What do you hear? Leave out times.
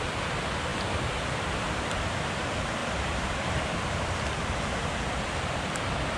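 Steady rushing of running water from a rainforest creek.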